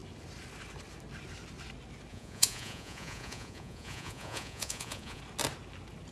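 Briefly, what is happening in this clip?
Gloved hands pressing and working gritty, sandy potting soil around a succulent in a ceramic pot: faint rustling and crunching, with a few sharp clicks.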